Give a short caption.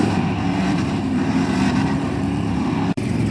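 Engine of a mud-bogging vehicle revving hard, its pitch climbing and dropping again and again.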